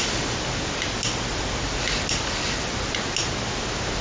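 Homemade candle-heated rotary-displacer heat engine running slowly, its mechanism clicking in a steady rhythm: a faint tick, then a louder click, about once a second.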